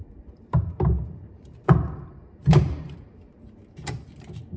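A 1:24 die-cast alloy tractor-truck model being handled: its tilting cab swung back down and pressed shut, giving a series of about six sharp metallic knocks and clicks roughly a second apart.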